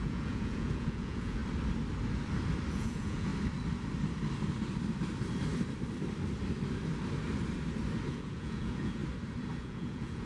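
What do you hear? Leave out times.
Freight train rolling past close by: a steady rumble and clatter of wheels on rail.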